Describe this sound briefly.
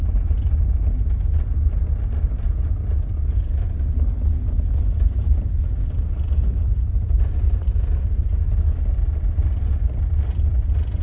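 Storm-force wind buffeting the microphone on a ferry's open deck at sea: a steady, heavy low rumble that flutters constantly, with no break.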